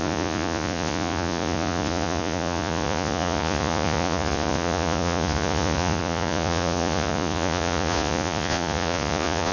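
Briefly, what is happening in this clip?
Steady rain falling on a street, an even hiss.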